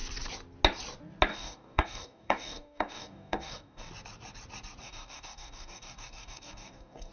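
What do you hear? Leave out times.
Hand-sanding the wood-and-brass parts of a bevel gauge on sandpaper, in back-and-forth strokes.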